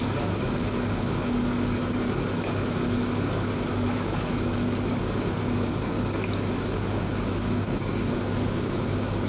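Cabbage-and-tuna omelette patties frying in a pan of hot oil: a steady sizzle with scattered small pops, over a steady low hum.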